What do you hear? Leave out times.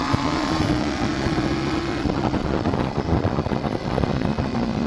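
Sport motorcycle's engine heard from onboard at track speed.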